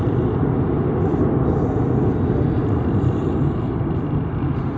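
Boeing E-3A Sentry AWACS climbing away after takeoff, its four Pratt & Whitney TF33 turbofans making a steady low jet rumble that slowly fades.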